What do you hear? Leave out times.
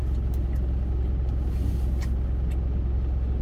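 Truck engine idling steadily, heard from inside the cab as a constant low rumble. Occasional light clicks and taps of a spoon and a steel lunch tin being eaten from come through over it.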